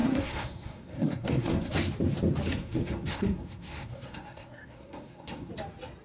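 Light taps, knocks and rustles of potted plants and objects being handled and set down on a wooden cabinet. There are several taps in quick succession, and they thin out over the last few seconds.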